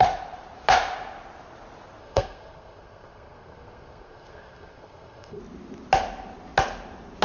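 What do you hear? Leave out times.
Axe blows on wood: five sharp strikes with a short ring, a pause.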